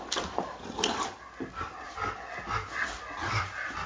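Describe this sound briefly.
Two dogs play-wrestling, panting hard with paws and bodies scuffling on the rug.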